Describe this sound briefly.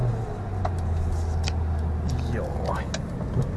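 Inside a Mercedes-Benz car on the move: a steady engine and road hum whose pitch rises and drops several times as it picks up speed. A few sharp clicks sound over it.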